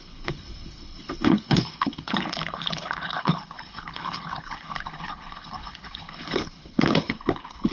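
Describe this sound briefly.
Water trickling as it is squeezed through a brand-new Sawyer Mini water filter, with scattered sharp clicks from handling it.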